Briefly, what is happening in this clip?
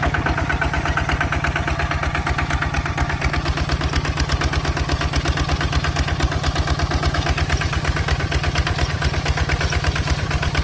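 Tractor's diesel engine running steadily with a fast, even chugging.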